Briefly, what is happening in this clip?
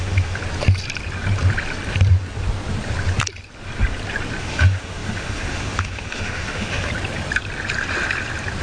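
Sea water splashing and lapping against the hull of a skin-on-frame kayak as it is paddled over choppy water, with gusts of wind buffeting the microphone.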